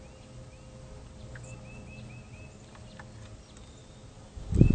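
Dark-eyed junco bathing in a shallow bird bath: a loud burst of splashing starts about four and a half seconds in and lasts around a second as it flutters its wings in the water. A bird chirps faintly in the background in two quick runs of short, repeated notes.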